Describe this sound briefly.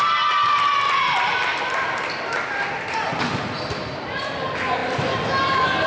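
Indoor volleyball match in an echoing gymnasium: players calling and shouting to each other, with the sharp smacks of the ball being struck and hitting the floor.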